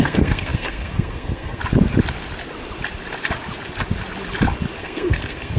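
Muddy water sloshing and splashing as a water buffalo drags a wooden plough through a flooded paddy field. Irregular low thuds and splashes come every second or two over a steady wet rustle.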